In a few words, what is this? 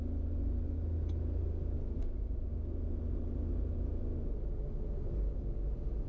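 vehicle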